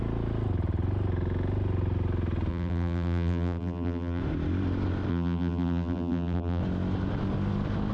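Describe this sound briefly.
Fantic Caballero 500 scrambler's single-cylinder four-stroke engine running on the move.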